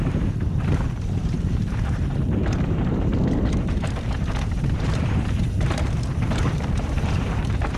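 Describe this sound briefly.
Wind buffeting the microphone of a helmet-mounted GoPro Hero5 Session during a fast mountain bike descent, with tyres running over dusty gravel and dirt and the bike rattling over bumps.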